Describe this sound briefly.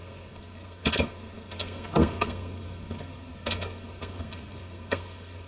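Computer mouse clicking.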